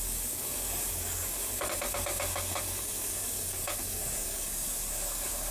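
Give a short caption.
Airbrush hissing steadily as it sprays paint.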